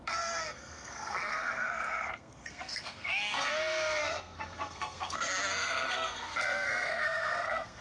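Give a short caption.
Sheep bleating.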